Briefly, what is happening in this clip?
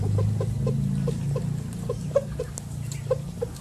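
Chicken clucking.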